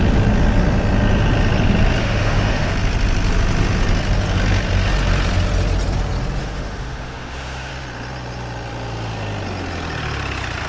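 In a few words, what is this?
engine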